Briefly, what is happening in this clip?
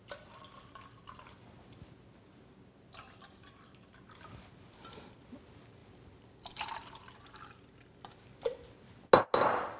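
Ionized alkaline water poured in short, faint trickles from a small plastic cup into other plastic cups, several pours one after another.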